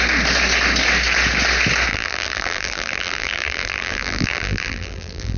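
A small audience applauding for about five seconds, dying away near the end.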